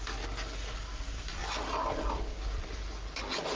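A metal spoon stirring chicken pieces into thick cooked masala in an aluminium pot, scraping through the mixture with a few sharp knocks against the pot, the loudest about three seconds in. A low sizzle from the pot sits under the stirring.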